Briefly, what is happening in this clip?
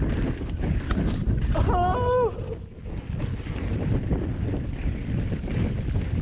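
Mountain bike rolling fast down a dirt trail: wind buffeting the microphone and tyre rumble, with frequent short rattles and knocks from bumps.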